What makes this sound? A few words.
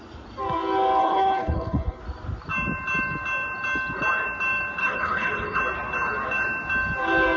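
train horn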